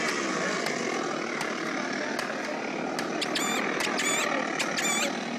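Jumping stilts bouncing on pavement: a sharp knock on each landing, a little faster than once a second, over steady background noise. From about halfway through, a high squeak from the stilts comes with each bounce.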